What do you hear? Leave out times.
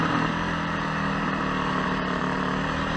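Trail motorcycle engine running under way, its note rising and falling over and over as the throttle is opened and closed and the gears are changed.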